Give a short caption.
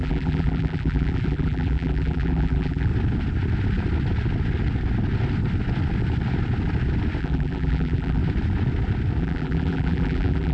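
Motorboat running at speed: a steady engine drone mixed with rushing water and wind, with no breaks.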